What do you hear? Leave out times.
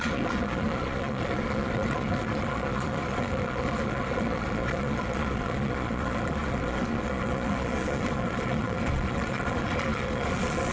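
Aquarium aeration bubbling steadily, a stream of air bubbles rising and breaking at the water surface, over a low steady hum.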